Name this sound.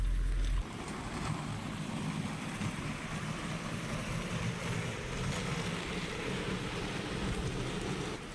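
wheels on asphalt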